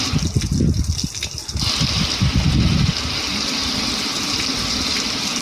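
Stream of water splashing onto the metal lid of a gas grill and running off onto concrete, a steady hiss that drops away briefly about half a second in, with low irregular thumps underneath.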